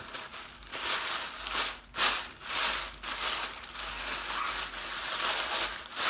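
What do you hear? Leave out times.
Tissue paper crinkling and rustling in irregular bursts as the folded layers of a tissue paper flower are pulled apart and fluffed by hand.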